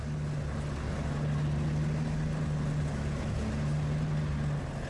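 Sherp all-terrain vehicle's engine running steadily as it drives, heard from inside the cab: a low, even drone.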